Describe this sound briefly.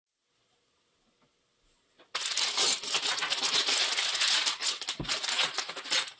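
Clear plastic parts bag crinkling as it is handled and opened, with small LEGO pieces clattering out onto a wooden table.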